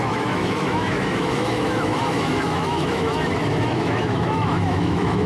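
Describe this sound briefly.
A pack of IMCA Modified dirt-track race cars running laps with their V8 engines at full race pace. Several engines rise and fall in pitch at once as the cars go into and out of the turns, with a constant engine drone throughout.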